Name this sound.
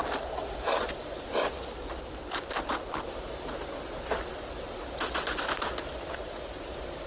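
bones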